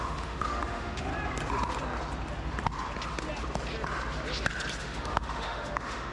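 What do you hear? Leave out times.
Pickleball rally.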